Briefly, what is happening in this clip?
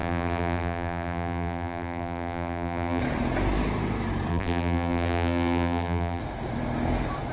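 Diesel engine of a log skidder running and working, its note rising and falling in level.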